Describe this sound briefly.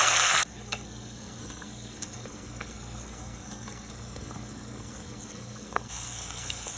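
Pig tails deep-frying in a pot of hot oil.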